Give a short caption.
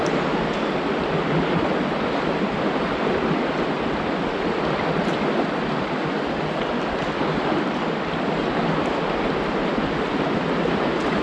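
Shallow river flowing fast over a stony bed: a steady rush of water.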